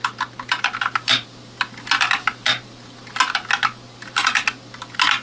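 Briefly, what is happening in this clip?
Keys of a Glorious GMMK 2 mechanical keyboard with linear switches clacking as they are pressed.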